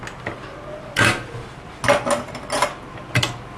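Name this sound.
sewing machine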